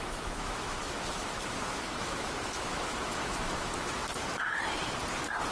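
A steady, even hiss like light rain. Near the end come a few short, soft whispered sounds.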